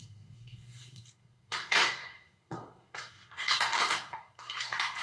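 Plastic jar of hair styling wax being handled and opened: a sharp crack about two seconds in, a smaller click, then a scratchy rustling as the packaging and lid are worked.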